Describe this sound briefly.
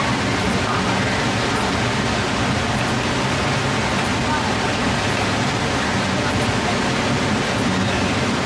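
Steady hiss of outdoor ambience on a cricket field, with faint distant voices in it.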